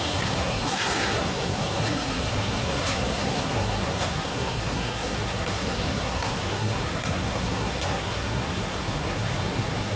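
Kobelco SK200 crawler excavator's diesel engine running steadily while it digs with its bucket, with a few short knocks and a brief louder burst of noise about half a second in.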